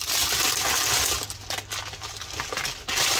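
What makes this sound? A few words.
packaging wrap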